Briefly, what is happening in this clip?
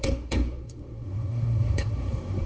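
Hammer repeatedly striking a steel straight punch, driving at the shifter linkage's 7 mm dowel pin on a C4 Corvette.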